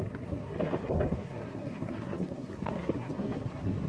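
Rumbling, crackling noise with irregular clicks and knocks and no steady tone: an experimental soundscape made from field recordings and sound samples.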